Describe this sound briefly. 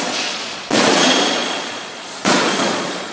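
Boxing gloves punching a hanging heavy bag in combinations.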